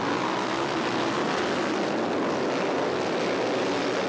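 A pack of dirt-track racing motorcycles running hard at full throttle, several engine notes rising and falling in pitch over one another.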